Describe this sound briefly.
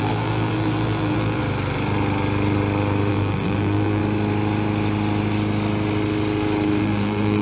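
Engine of a homemade remote-controlled lawn mower running steadily as it drives and mows across the grass, its pitch dipping briefly now and then.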